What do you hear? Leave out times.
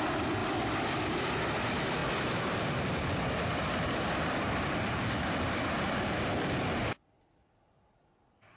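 Loud jet engine noise from a Boeing 737 airliner on the runway.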